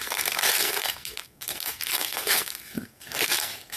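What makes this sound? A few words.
plastic bag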